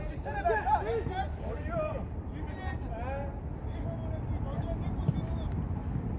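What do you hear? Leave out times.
Men's voices calling out in scattered bursts over a steady low rumble, with a few short knocks.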